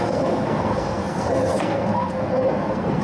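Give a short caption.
Running noise inside a JR West 287-series electric limited express car: a steady rumble with an even hum, broken by scattered clicks and knocks from the wheels on the track.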